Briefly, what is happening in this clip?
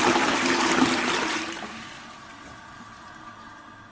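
Toilet flushing.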